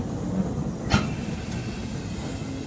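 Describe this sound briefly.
LNER B12/3 4-6-0 steam locomotive moving slowly away: a steady low rumble with a light hiss of steam and three sharp clicks.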